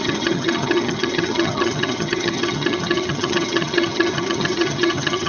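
Rapid, steady Tahitian drumming: a driving roll of sharp strokes on slit log drums (to'ere) with deeper drums beneath, the rhythm for a fast 'ote'a dance.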